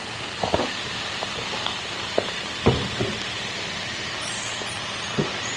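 Food sizzling in a pan, a steady hiss, with a few light clicks and knocks scattered through it.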